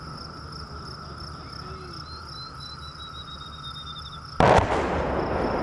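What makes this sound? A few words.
artillery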